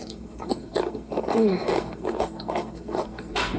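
Mouth chewing a Pringles potato crisp: a string of irregular, crisp crunches.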